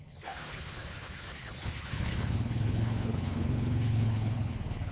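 An engine running, a low steady hum that grows louder about two seconds in and eases off near the end.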